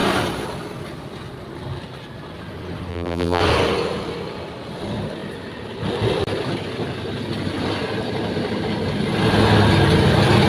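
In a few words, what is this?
motorcycle engine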